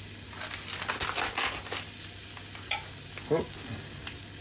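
Plastic food tray and its film crinkling and clicking as raw chicken is handled out of it with tongs, with a cluster of sharp crackles about one and a half seconds in.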